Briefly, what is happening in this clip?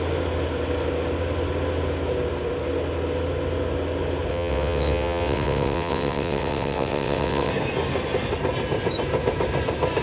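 Shantui crawler bulldozer working.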